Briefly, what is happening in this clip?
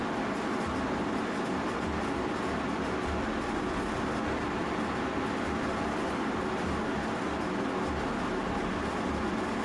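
Steady background hiss with a low hum, unchanging throughout: constant machine or room noise of the kind a fan or air conditioner makes.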